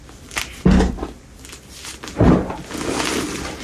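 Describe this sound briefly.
Baked, dyed gym chalk being crushed.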